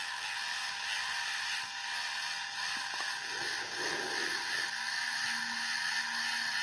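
3Doodler Start+ 3D pen's small filament-drive motor whirring faintly and steadily as it pushes out red filament. There is a brief soft lower sound about three and a half seconds in.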